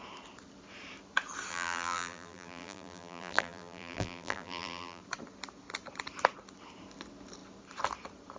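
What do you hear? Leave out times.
Floam, a slime full of small foam beads, pressed and squeezed by fingers.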